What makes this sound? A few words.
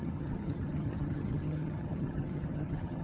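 car interior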